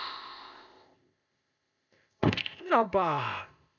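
A preacher's forceful breathy blow into the microphone, a rush of breath that fades away over about a second, used as a prayer exclamation over people being prayed for. About halfway through come two short voiced exclamations, each starting with a sharp pop and falling in pitch.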